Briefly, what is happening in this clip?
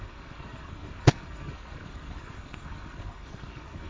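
Running, splashing water from pool spillways.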